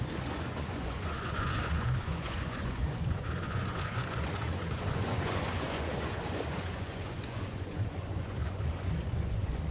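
Wind buffeting the microphone over the steady low rumble of a boat running at sea, with water washing past the hull.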